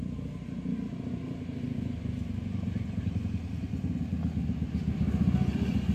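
Small motorcycle engine running with a rapid pulsing note, growing louder toward the end.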